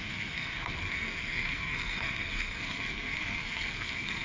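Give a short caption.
Steady rush of whitewater around a kayak paddling through fast river current.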